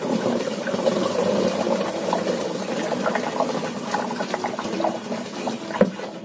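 Gasoline glugging and gurgling out of two upturned glass bottles into plastic funnels. One bottle is poured straight and gulps air; the other is swirled so the fuel drains in a vortex. The gurgling eases a little near the end as the straight-poured bottle runs empty.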